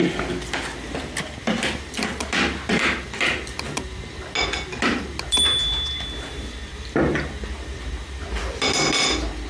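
Teaspoons and cutlery clinking against small tea glasses, saucers and plates: a run of light clinks and taps, with one short ringing note about halfway and the loudest cluster of clinks near the end.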